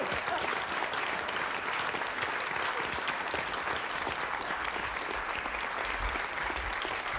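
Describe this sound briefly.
A roomful of people applauding steadily and warmly.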